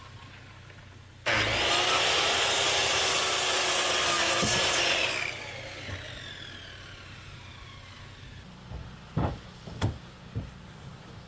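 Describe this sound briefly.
A cordless drill briefly drives a screw into a wooden post.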